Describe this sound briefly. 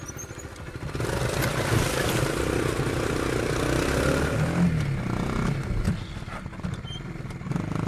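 Stock four-stroke 125 cc single-cylinder engine and unmodified exhaust of a Blata 125 BXM supermoto, heard onboard at low speed and mostly low revs in a run of short cuts.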